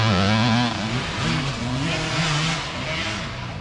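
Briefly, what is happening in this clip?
Several mini dirt bikes riding past one after another, their small engines revving up and down as the riders work the throttle through a dirt turn.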